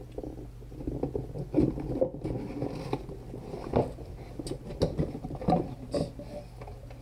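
A cardboard box being opened by hand: flaps pulled back and the packed contents shifting and rustling, with a run of sharp taps and knocks, the loudest about two seconds in and again about four seconds in.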